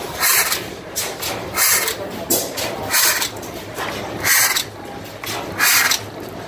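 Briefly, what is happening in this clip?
Swan stationary gas engine running slowly and evenly.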